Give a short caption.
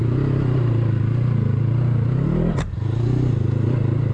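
Honda CB500X's parallel-twin engine running under load on a steep dirt climb.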